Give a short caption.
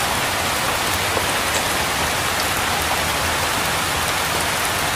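Steady rain falling, an even hiss of countless drops.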